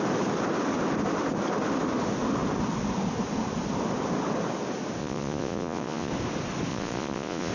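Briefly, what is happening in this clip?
Wind buffeting the microphone.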